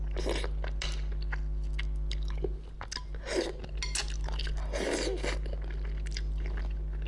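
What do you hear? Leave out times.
Close-miked chewing and mouth sounds of eating spicy fish head: irregular wet smacks and clicks, with a few longer noisy stretches of sucking at the meat. A steady low electrical hum sits underneath.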